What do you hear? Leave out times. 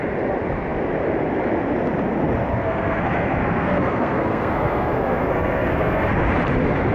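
Loud, steady rush of whitewater rapids on a steep creek, heard from a kayak as it runs through them.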